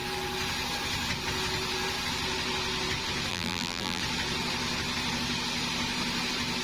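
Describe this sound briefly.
Large sawmill bandsaw running steadily while a plank is pushed through the blade: an even machine noise with a few faint held tones that come and go, and no pauses.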